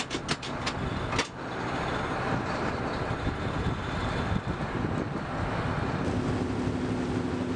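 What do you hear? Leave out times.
Fishing boat's engine running steadily, with wind on the microphone and rushing water.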